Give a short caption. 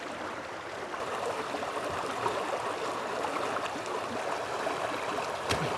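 Stream water running steadily.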